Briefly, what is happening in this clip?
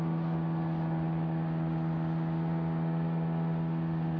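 A motor running at a steady speed: an even, unchanging drone held the whole time.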